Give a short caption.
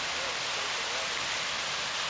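A steady, even rushing noise throughout, with faint voices underneath.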